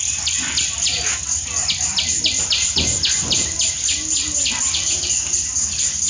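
Insects chirring in a steady high drone, with a rapid even pulsing at about four to five beats a second. There is a short low thud about three seconds in.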